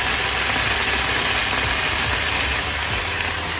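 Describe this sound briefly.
Pork chops sizzling as they fry in hot oil in a nonstick frying pan, a steady sizzle throughout. A few sharp knocks break in.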